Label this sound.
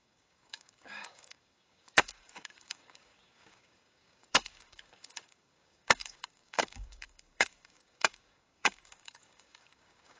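hatchet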